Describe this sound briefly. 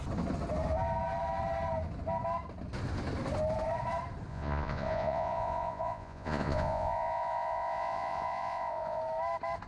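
Three-note chime steam whistle of a Romney, Hythe & Dymchurch Railway steam locomotive, sounded over and over in short and long blasts.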